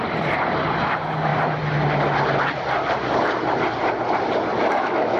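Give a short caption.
A Supermarine Spitfire's piston engine and a Eurofighter Typhoon's jets sounding together as the pair fly past in close formation.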